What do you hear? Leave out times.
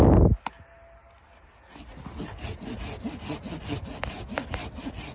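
Hand saw cutting a dead log, in rapid, even back-and-forth strokes of the blade rasping through the wood.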